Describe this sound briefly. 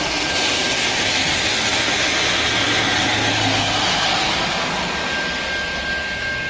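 Amtrak Lake Shore Limited passenger train passing through a grade crossing.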